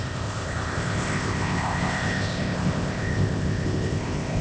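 A vehicle engine running, growing louder over the first second and then holding steady.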